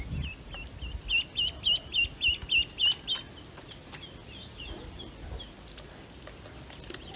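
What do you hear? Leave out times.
Ducklings peeping.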